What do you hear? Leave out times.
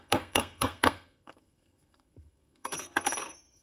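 Small hammer tapping a metal punch on a steel anvil block, setting the rivet that joins a new solenoid link in a slide projector's autofocus mechanism.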